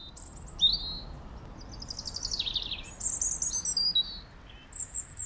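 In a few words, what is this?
bird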